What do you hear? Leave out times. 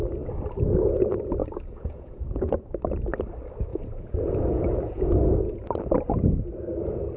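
Muffled underwater water sound through an action camera's waterproof housing.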